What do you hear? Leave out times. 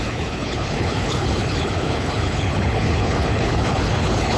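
Freight train autorack cars rolling steadily past, their steel wheels rumbling and clattering over the rail joints.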